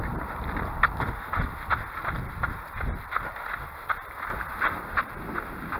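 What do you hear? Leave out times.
A trail runner's footfalls on a sandy dirt path, with rustling and rubbing of his pack and hydration tube against the body-worn camera, over wind noise on the microphone.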